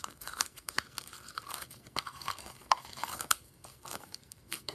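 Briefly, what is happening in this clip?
Glossy slime being handled and stretched by hand: bursts of sticky clicking and crackling.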